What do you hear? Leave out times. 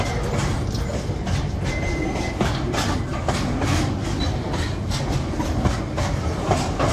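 Freight train container wagons rolling past steadily, wheels clicking over the rail joints over a continuous rumble.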